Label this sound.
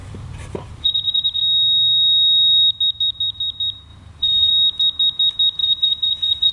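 laser level receiver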